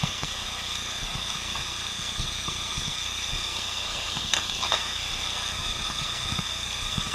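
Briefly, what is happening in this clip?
Steady hiss with a faint high whine: the helmet camera's own recording noise, heard through its sealed underwater housing, which shuts out almost all outside sound. A few light knocks stand out.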